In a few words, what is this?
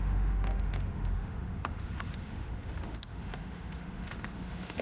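wind noise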